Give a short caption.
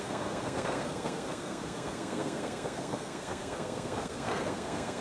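Wind rushing over the microphone of a rider on a Yamaha R1 sport bike cruising at steady speed, with engine and road noise mixed underneath.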